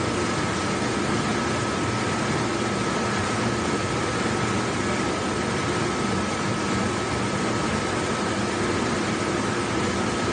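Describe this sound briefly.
Large commercial dishwashing machine running: a steady rush with a low hum and a thin constant whine above it, unchanging throughout.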